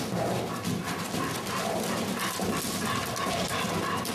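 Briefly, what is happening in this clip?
Hoofbeats of a horse cantering on soft arena footing, a rapid, uneven run of thuds and clicks, with a dog running at its side.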